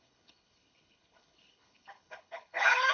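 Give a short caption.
Chicken alarm calling.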